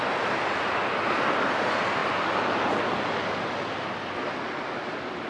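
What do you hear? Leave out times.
Outdoor wind and sea-wave noise, a steady hiss with no engine tone.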